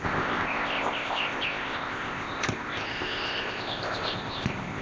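Small birds chirping: a run of four short falling chirps about a second in and a quick trill near the end, over a steady hiss, with two sharp clicks in between.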